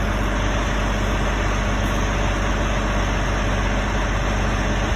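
A heavy engine running steadily at a constant speed, a low hum with a hiss of noise over it.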